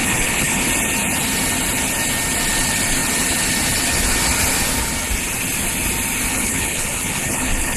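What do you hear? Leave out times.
Woodworking band saw running with a steady whirring hiss.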